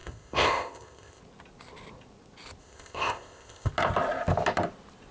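Scissors cutting a small piece of sticky RV roof-repair tape, with brief rustles from the tape being handled, then a run of snips and clicks about four seconds in.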